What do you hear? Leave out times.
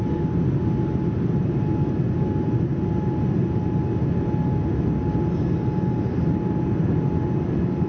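Steady cabin noise of a Boeing 787-9 heard from a window seat in descent: an even rush of airflow and engine hum, with the wing's speedbrake spoilers raised.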